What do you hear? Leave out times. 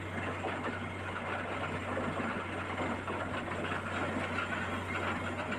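Truck-mounted borewell drilling rig running while drilling a tubewell, with a steady, loud engine drone.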